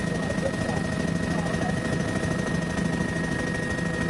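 Helicopter in flight heard from inside the cabin: steady engine and rotor noise, with a constant high whine over a low drone that pulses.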